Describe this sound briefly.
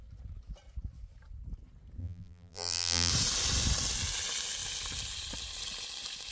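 Food sizzling in a pan of hot oil over a wood fire.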